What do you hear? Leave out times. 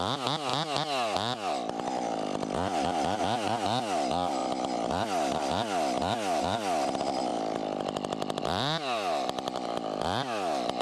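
Stihl top-handle chainsaw cutting through a large tree trunk.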